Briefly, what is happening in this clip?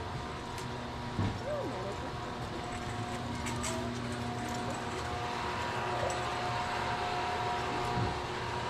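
Loud, steady hum of grocery-store refrigeration units, which the shopper takes to be the source of the noise, with a shopping cart rolling along the aisle. Two brief knocks stand out later on.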